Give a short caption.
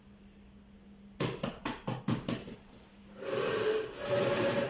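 Thin ghee-greased feteer dough being stretched by hand over a round wooden table.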